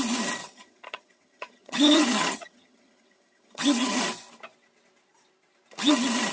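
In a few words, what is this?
sewing machine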